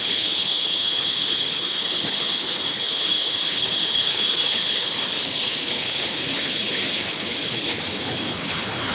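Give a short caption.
Super Étendard's jet engine running up to power.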